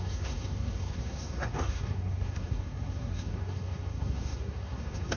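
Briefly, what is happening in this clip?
Ground masala paste sizzling in hot oil in an aluminium kadai, with a metal spatula scraping and knocking against the pan now and then.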